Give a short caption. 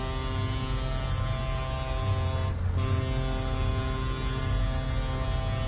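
Heavy truck engines idling.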